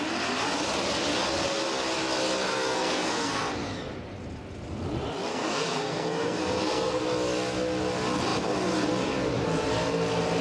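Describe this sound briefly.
Two big-tire drag cars doing burnouts one after the other: high-revving V8 engines with tyres spinning and hissing on the pavement.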